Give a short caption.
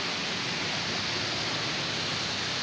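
Steady hiss of rain and wet-road traffic: motor scooters and other vehicles passing on rain-soaked asphalt, tyres swishing and small engines humming.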